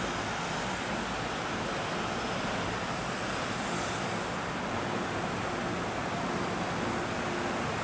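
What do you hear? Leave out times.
Steady city road-traffic noise, with a faint steady hum that comes and goes.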